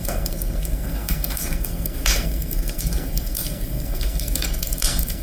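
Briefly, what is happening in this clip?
Wood fire burning in a fireplace, crackling with irregular sharp pops of the firewood, a few of them louder, over a low steady rumble.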